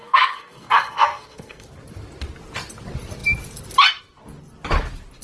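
A pug barking and yipping in a string of short, high-pitched calls, with a dull thump about four and a half seconds in.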